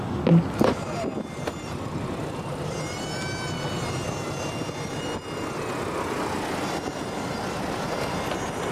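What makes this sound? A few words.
light aircraft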